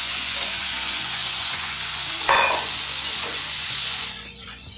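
Diced potatoes and cabbage sizzling loudly in hot mustard oil in a steel kadai as they are stirred with a spatula, with one sharp knock about two and a half seconds in. The sizzle dies down near the end.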